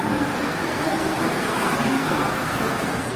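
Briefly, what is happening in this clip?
Steady rumbling noise of the PeopleMover station's moving platform and cars, with a faint low hum and indistinct voices of people around.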